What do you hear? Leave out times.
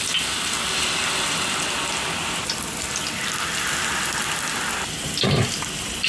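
Battered vegetable tempura deep-frying in hot oil: a steady sizzle with sharp crackles and pops.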